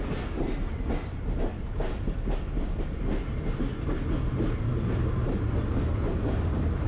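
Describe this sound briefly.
Moving passenger train heard from an open coach doorway: wheels clattering over rail joints with steady running noise.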